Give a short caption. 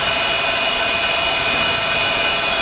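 Special-purpose drilling and chamfering machine working valve lifters under flood coolant. Its spindle motor runs with a steady whine while cutting, sweeps up and down in pitch between cuts, and gives several sharp clunks as the automatic cycle moves on.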